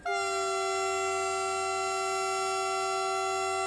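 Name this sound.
train horn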